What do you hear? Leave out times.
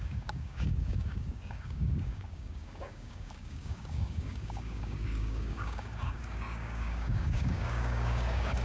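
Footsteps on a concrete sidewalk and a leashed dog moving about and sniffing the grass, with scattered short clicks over a low steady rumble.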